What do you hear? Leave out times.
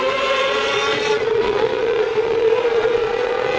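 Engines of several mini sprint cars running at high revs around a dirt oval: a continuous high-pitched engine whine that rises and falls slightly in pitch as the cars go through the turns.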